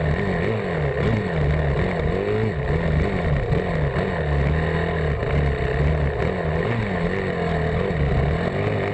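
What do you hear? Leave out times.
Dirt bike engine under load on a trail ride, revving up and easing off again and again, its pitch climbing and falling as the rider works the throttle and gears.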